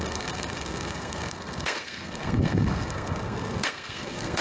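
A large bonfire of burning matches and hot glue crackling steadily. Sharp loud cracks come from the pile about two seconds in, near four seconds and again just before the end, with a short low rumble of flame between the first two.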